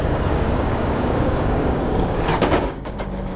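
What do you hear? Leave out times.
Honda CRF300 Rally motorcycle engine running at low speed in slow, heavy traffic, mixed with the diesel engines of container trucks alongside.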